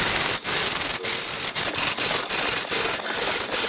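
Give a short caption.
A turning tool cutting into a large log spinning on a big wood lathe.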